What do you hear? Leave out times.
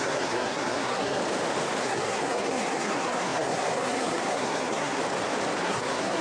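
Fast, shallow river run rushing over rocks: a steady, even rush of moving water.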